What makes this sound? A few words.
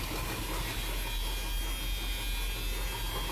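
car engine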